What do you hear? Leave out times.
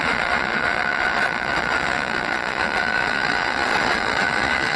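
R68-family New York City subway train approaching along the platform and running past, its wheels rumbling and clacking on the rails.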